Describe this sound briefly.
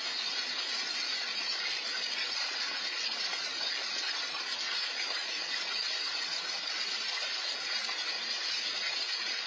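Small garden pond fountain splashing steadily: an even, unbroken hiss of running water.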